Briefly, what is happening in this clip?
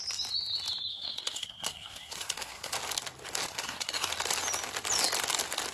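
A sealed metallised-plastic snack pouch crinkling and rustling as hands press, rub and flip it, in irregular bursts with short pauses.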